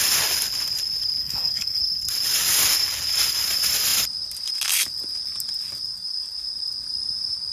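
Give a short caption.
An insect trills steadily on one high note throughout.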